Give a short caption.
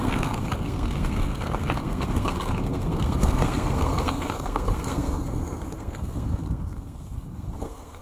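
Wind buffeting an action camera's microphone on a mountain bike riding fast down a dirt singletrack, with tyre noise over the dirt and frequent short clicks and rattles from the bike.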